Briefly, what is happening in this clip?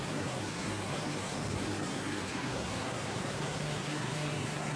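Steady hiss with a low, even hum underneath, the background noise of an old camcorder tape recording; no distinct event stands out.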